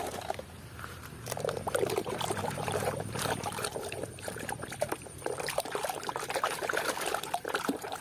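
Muddy water sloshing and splashing in a plastic tub as a hand swishes a plastic toy truck around to wash it, with many small irregular splashes. The sloshing grows louder about a second in.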